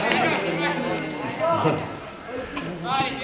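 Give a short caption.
Boys' voices shouting and calling across a football pitch during play, overlapping and not clearly intelligible.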